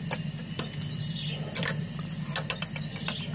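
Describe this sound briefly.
Sharp, irregular metallic clicks of a spanner working the clutch bleeder screw on a Hino 500 truck, as the screw is tightened shut after bleeding air from the clutch hydraulics. A steady low hum runs underneath.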